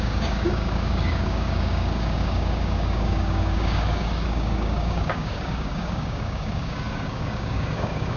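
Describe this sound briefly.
JCB 3DX backhoe loader's diesel engine running steadily under load while it digs.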